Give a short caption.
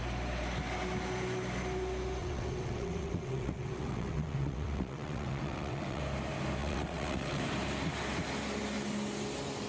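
Northern class 195 diesel multiple unit moving along the platform, its underfloor diesel engines running.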